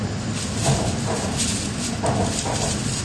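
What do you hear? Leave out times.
Running noise of a Hokuriku Shinkansen train heard inside the passenger cabin: a steady low rumble with scattered short knocks and rattles.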